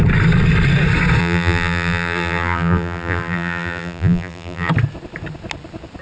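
Low wind rumble and handling noise on an action camera's microphone, dying away to faint, with a few sharp knocks past the middle and a click near the end.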